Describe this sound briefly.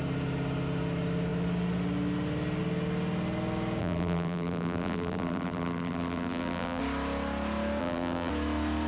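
Cammed LS V8 with headers in a 1994 GM OBS pickup, making a wide-open-throttle pull on a chassis dyno.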